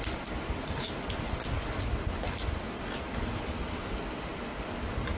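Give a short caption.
Cooked crabs being cracked and pulled apart by hand: scattered small clicks and cracks of shell over a steady low background noise.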